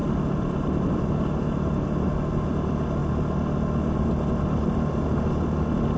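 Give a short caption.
Motorcycle engine running at steady, unchanging revs: a constant drone that holds the same pitch throughout.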